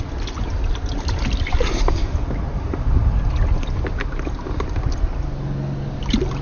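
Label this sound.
boat engine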